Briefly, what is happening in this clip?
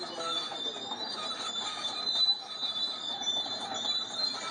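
Caterpillar D9R crawler bulldozer moving on its steel tracks: the diesel engine runs under a steady, high, wavering metallic squeal from the track undercarriage.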